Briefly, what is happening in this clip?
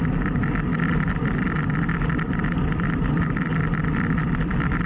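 Wind rushing over a Garmin VIRB action camera's microphone while riding a bicycle, mixed with road and tyre noise. It is a loud, steady rush with no breaks.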